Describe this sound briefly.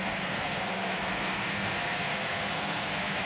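Märklin H0 model train, a Re 460 electric locomotive hauling passenger coaches, running along the track: a steady rolling rumble of wheels on rails with the motor's hum.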